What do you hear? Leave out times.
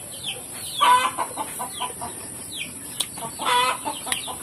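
Chickens calling.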